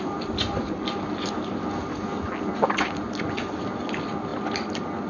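People eating biryani with their hands: faint chewing and mouth noises, with scattered soft clicks and small ticks as fingers work the rice on ceramic plates.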